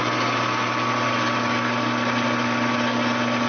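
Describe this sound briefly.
Metal lathe running steadily while turning down a rod to diameter, with the motor and gears humming and the tool cutting.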